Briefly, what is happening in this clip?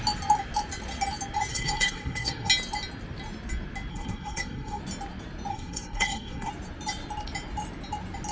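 Cowbells on grazing cows clanking unevenly as the animals move their heads, several bells ringing at once.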